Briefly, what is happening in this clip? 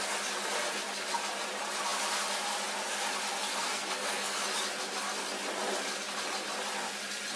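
High-pressure washer jet spraying water onto a car's wheels and underbody: a steady hiss of spray, with a steady low hum underneath.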